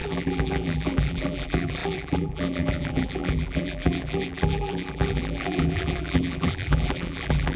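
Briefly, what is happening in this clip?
Peeled daikon radish rubbed back and forth on a hand grater.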